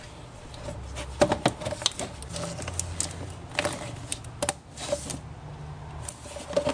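Plastic intake hoses and connectors being handled and pushed into place in an engine bay, giving scattered light clicks and knocks, the sharpest about one and a half seconds in and near four seconds.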